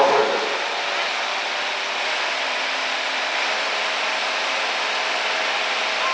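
International Harvester pulling tractor's engine running steadily while hitched to the sled. A short, loud sound falling in pitch comes right at the start.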